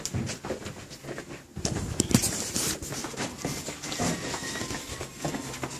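Rustling, scuffing and scattered taps of a handheld phone being moved about close to the microphone, loudest in a scuffling stretch about two seconds in.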